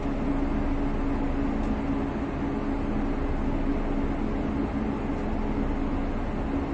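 Steady drone of a ship's machinery, an even rumble with a constant low hum.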